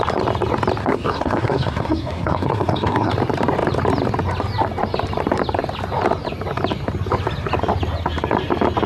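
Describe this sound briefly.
A group of ducklings peeping continuously, many short downward-sliding peeps overlapping, over a quick, busy clatter of bills and feet tapping the plastic basin as they peck feed from the water.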